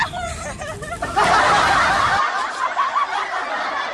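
Young women laughing and giggling, with some talk mixed in.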